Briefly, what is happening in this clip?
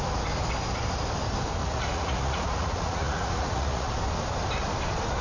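Steady low rumble of distant traffic from a populated area, with faint short high chirps scattered over it.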